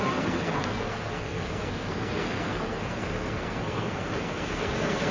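Sea waves washing on the shore of the Genkai Sea, a steady surf hiss with gentle swells. A thin high hiss in the background stops about two-thirds of the way in.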